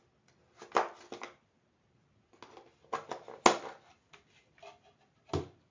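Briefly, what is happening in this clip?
Plastic wall clock case and its quartz movement being handled.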